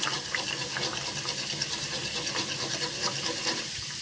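Gujiyas frying in hot ghee in a kadhai: a steady soft sizzle full of tiny crackles, the gentle bubbling of frying on a low flame.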